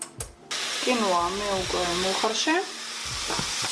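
Diced chicken frying in a nonstick frying pan: a steady sizzle that starts abruptly less than a second in.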